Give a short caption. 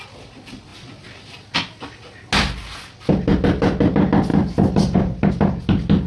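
Rapid taps of a hammer on a freshly laid ceramic floor tile, bedding it into the mortar: a run of taps, a quieter gap.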